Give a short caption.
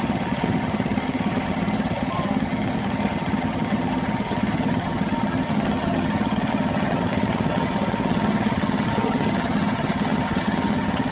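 Motorcycle engine of a trials sidecar outfit idling steadily.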